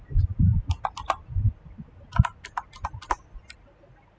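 Computer keyboard keys being typed: short sharp keystrokes in a few quick irregular clusters, entering a new amount into a text field.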